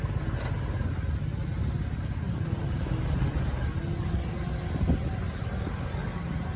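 Engine of a heavily loaded sugarcane truck running steadily at low speed on a rough dirt track, with two short knocks, one past the middle and one near the end.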